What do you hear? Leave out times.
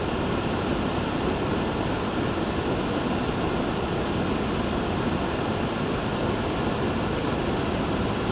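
Steady, loud rushing roar of a burning Estes black-powder model rocket engine's exhaust.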